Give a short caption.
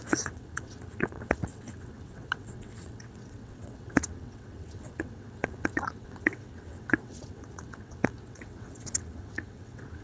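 Close-up wet mouth sounds for ear-eating ASMR: tongue and lips licking, smacking and clicking right at the microphone in scattered sharp pops.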